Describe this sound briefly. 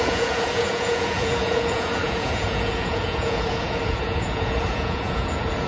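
A JR East E235 series electric train pulling away and receding down the line.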